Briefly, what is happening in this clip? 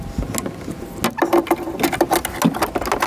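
Scattered clicks, knocks and clatters of gear being handled on a boat deck.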